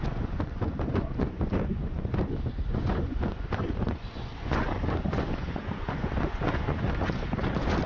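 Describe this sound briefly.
Wind buffeting the microphone of a bicycle-mounted action camera riding at speed in a bunch of road cyclists, a loud steady low rumble.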